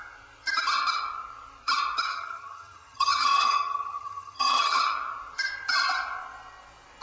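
Soundtrack of an experimental film: a pitched, honk-like tone repeating about every second and a quarter, each one starting suddenly and fading away, sometimes in a quick pair.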